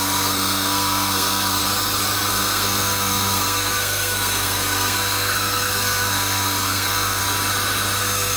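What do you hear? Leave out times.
Random orbital sander with a dust-extraction hose running steadily as it sands the paint on a car's rear quarter panel, with a constant whine over a low hum.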